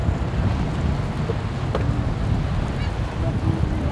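Wind buffeting an outdoor lapel microphone: a steady, gusty low rumble, with a single short click about two seconds in.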